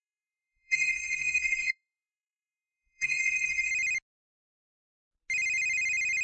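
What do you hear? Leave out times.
Telephone ringing.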